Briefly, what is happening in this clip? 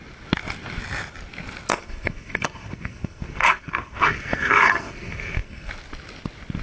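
Irregular clicks and knocks of gear being handled close to the camera in a small boat.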